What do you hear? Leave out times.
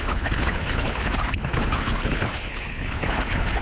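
Downhill mountain bike descending a wet dirt trail at speed: a continuous loud rumble of wind buffeting the action camera's microphone, with frequent knocks and rattles as the tyres and bike run over rocks, roots and mud.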